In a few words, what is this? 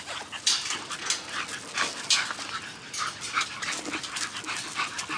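dog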